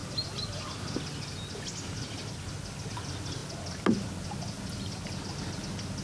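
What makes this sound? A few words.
frying pan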